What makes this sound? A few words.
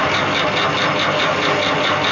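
lathe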